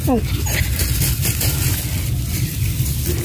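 A metal digging blade chopping and scraping into dry, clumpy clay soil while a rat burrow is dug out, over a steady low rumble. A dog gives two short yelps near the end.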